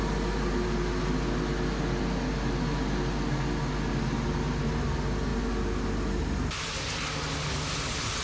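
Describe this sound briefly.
A few knocks and clicks.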